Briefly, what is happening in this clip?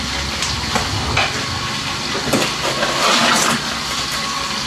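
Cement mix being worked by hand.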